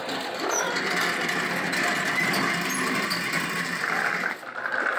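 Pedal-powered toy tractor rolling over brick paving, its chain drive rattling and the metal implement trailing behind scraping along the ground. It runs steadily and fades off near the end.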